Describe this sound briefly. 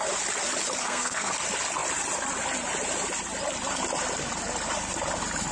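Bullocks' legs and a wooden levelling plank churning through the water and mud of a flooded paddy field: continuous splashing and sloshing made up of many small, irregular splashes.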